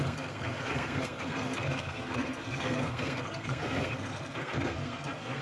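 LG E10B8ND5 front-loading washing machine in its rinse, the drum turning the laundry through water while more water runs in. A steady wash of water with irregular sloshes and splashes, the loudest about four and a half seconds in and near the end.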